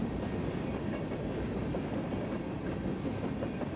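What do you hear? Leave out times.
Covered grain hopper cars of a freight train rolling past close by: a steady rumble of steel wheels on the rails that does not let up.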